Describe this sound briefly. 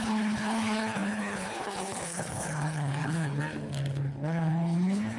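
Rally car engines at full throttle: a first car revs hard, its note rising and falling through gear changes.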